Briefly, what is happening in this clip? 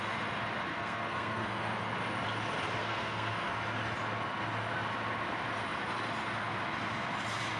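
Diesel subway work-train locomotive moving along the bridge tracks: a steady low engine hum, slightly pulsing, over a constant rumble of wheels and running gear.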